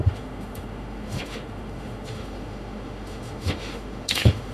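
Kitchen knife slicing through raw chicken onto a plastic cutting board: a few soft, wet cuts and taps, with a louder cluster of knife strikes near the end.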